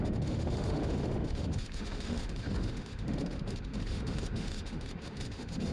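Wind buffeting the microphone over the steady rumble and rattle of a bike's tyres on a dirt trail while riding.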